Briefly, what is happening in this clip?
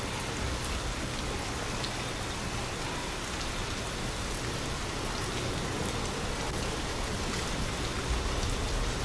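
Steady rain falling.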